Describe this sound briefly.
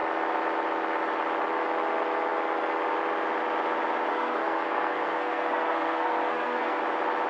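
Paramotor engine and propeller running steadily at constant throttle in cruising flight, an even drone made of several steady tones.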